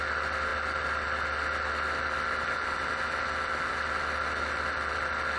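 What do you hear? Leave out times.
Paramotor engine and propeller running steadily at constant power in level flight: an even drone with a steady high tone on top.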